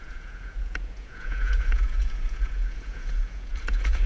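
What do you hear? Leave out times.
Mountain bike ridden fast down a dirt trail: wind buffeting the microphone and tyre noise on dirt.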